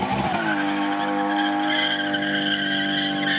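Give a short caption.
Nissan Skyline engines revving hard while drifting.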